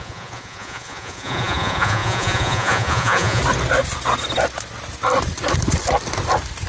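A dog panting close by in quick, short breaths, starting about one and a half seconds in.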